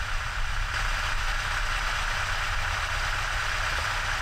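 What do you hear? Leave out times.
Steady outdoor hiss with a low rumble under it, broken by a few sharp clicks and knocks from gear being handled at the back of a truck camper.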